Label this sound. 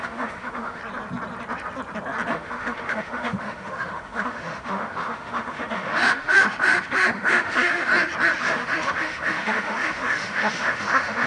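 duck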